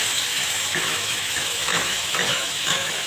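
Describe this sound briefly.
Marinated chicken pieces sizzling steadily as they fry in oil in a pan.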